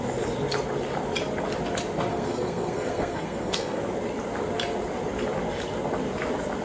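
Hotpot broth simmering in a pot over a portable gas burner, a steady bubbling hiss, with scattered light clicks of chopsticks on bowls and quiet eating.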